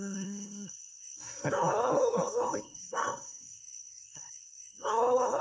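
A white puppy gives a short, steady whine, then barks in three rough bursts: one about a second long, a short one, and another about a second long near the end.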